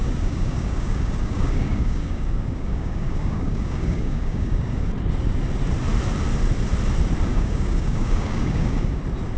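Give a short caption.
Wind rushing over an action camera's microphone as a tandem paraglider flies.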